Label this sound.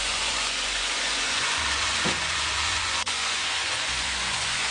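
frying chicken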